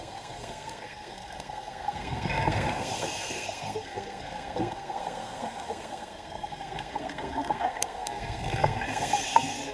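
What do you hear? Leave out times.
Scuba diver breathing through a regulator underwater.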